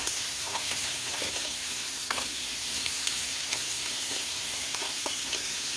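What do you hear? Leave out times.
Diced carrots, onion and garlic sizzling in a hot oiled wok, a steady frying hiss, with irregular clicks and scrapes from a slotted spatula stirring them.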